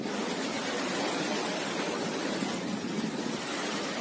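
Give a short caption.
Steady rushing noise of a cyclone storm, heavy wind and rain, with no single strikes or changes.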